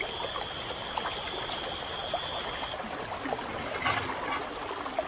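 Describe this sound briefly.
Swollen river floodwater rushing steadily past.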